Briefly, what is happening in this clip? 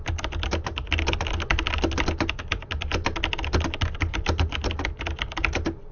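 Fast, continuous typing on a Logitech G613 wireless mechanical keyboard with Romer-G tactile switches.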